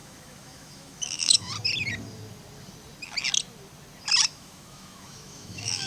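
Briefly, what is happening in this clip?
Lories calling: short, shrill chirps and squawks, some in quick runs, scattered throughout.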